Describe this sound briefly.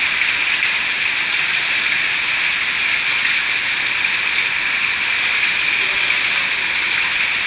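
Rushing water of an underground limestone cave stream, a steady hiss-like roar.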